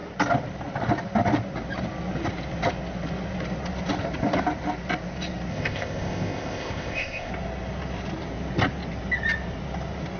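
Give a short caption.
Yanmar SV100 excavator's diesel engine running steadily under hydraulic load while its grapple grabs large field stones.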